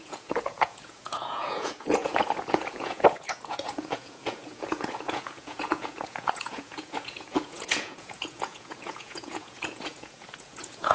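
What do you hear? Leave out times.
Close-miked wet chewing of soft tofu stew, rapid smacking mouth sounds.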